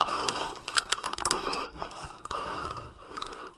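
Footsteps through grass with the clicking and rattle of carried gear and rifle, in uneven bursts about every half second.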